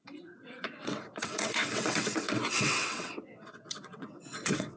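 A cluster of small clicks and taps, with a short rustle, from handling makeup items such as an eyeliner pencil at a table, and one sharper click near the end.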